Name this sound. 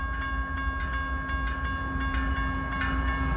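crossing bell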